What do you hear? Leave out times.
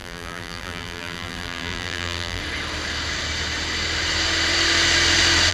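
A racing car's engine approaching up the hill at full throttle, growing steadily louder.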